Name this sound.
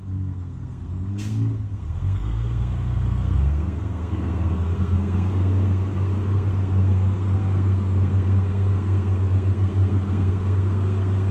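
truck engine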